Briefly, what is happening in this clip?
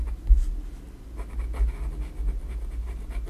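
Pen writing on paper in a spiral-bound grid notebook: steady scratching strokes with the soft tap of the pen on the pad, in runs broken by short pauses.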